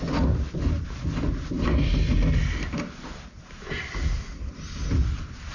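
Hand screwdriver with a Torx (star) bit working a tail-light retaining screw on a pickup's bed pillar, with irregular scraping and rubbing of metal on plastic and handling knocks.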